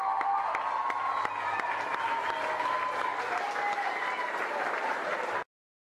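Audience clapping, with a few high wavering tones held over the claps. The sound cuts off abruptly near the end.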